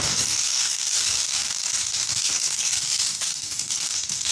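Fireworks: a bang right at the start, then a long dense run of crackling pops.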